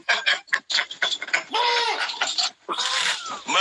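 A man laughing hard: a quick run of short, breathy bursts over the first second, then longer drawn-out voiced laughs.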